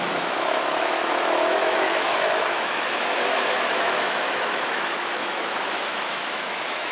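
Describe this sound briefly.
Road traffic.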